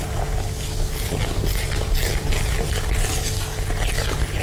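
A metal spoon stirring dry flour in a plastic mixing bowl: faint, irregular soft scraping and rustling with occasional light ticks of the spoon, one a little louder near the end.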